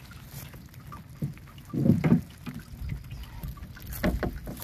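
Handling noise from a mesh fish trap full of small fish being shifted and gathered up: rustling mesh over a low rumble, with a few dull knocks about two seconds in and a quick run of clicks and rustles a little after four seconds.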